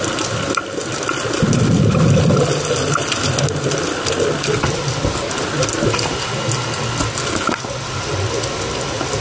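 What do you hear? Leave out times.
Scuba diver's exhaled breath bubbling out of the regulator underwater.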